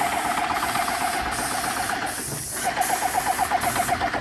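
Airless paint sprayer running: the pump's rapid rhythmic chatter over a steady hiss of spraying. It pauses briefly about two seconds in, then runs again before dropping away near the end.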